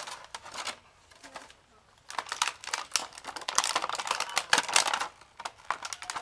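Gift wrapping paper tearing and crinkling in quick crackly bursts. There is a short spell at the start, then a longer, louder one from about two and a half seconds in to about six.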